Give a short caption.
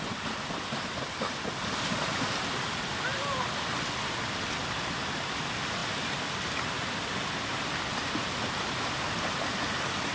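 Steady rush of a waterfall and flowing stream, with water splashing as a person kicks and wades in a rocky pool.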